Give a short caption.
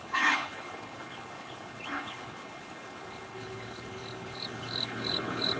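Outdoor animal calls.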